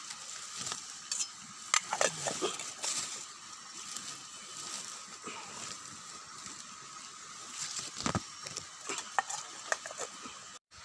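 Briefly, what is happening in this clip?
Pot of food boiling over a wood campfire, with fire crackle and scattered clicks and knocks from the fire and the pot.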